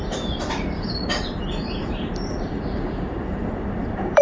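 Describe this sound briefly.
Small birds chirping faintly in short high calls over a light background hiss.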